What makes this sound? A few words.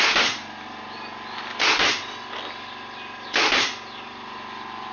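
nail gun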